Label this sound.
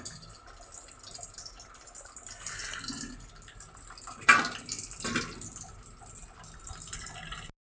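boiling water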